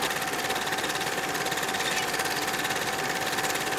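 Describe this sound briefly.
Super 8 film projector running steadily, with a constant hum.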